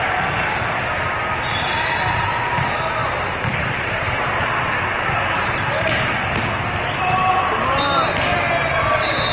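Busy, echoing indoor volleyball tournament hall: many voices talking and calling out at once, sneakers squeaking on the court, and scattered thuds of balls being struck.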